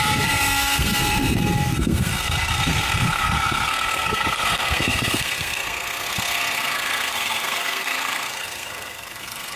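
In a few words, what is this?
model plane motor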